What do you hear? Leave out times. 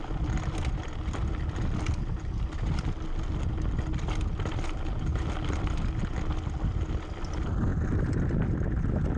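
Mountain bike rolling fast downhill over a forest gravel road and dirt trail: wind rushing over the microphone, with tyre rumble and the rattle of the bike over bumps throughout.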